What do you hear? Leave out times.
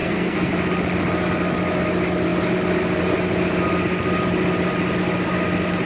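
A tour boat's engine running with a steady hum.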